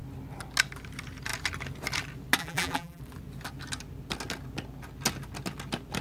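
Small, irregular plastic clicks and clacks of a LEGO train car being handled and set down on plastic LEGO track.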